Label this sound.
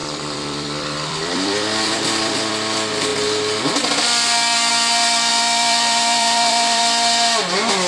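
rally car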